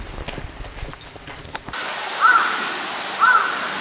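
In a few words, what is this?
stream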